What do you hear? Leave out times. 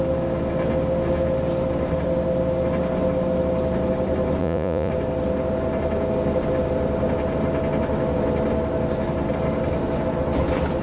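Cabin noise inside a Volvo B7LA Wright Streetcar articulated bus travelling at a steady speed: diesel engine and drivetrain running under a steady mid-pitched whine, with road rumble.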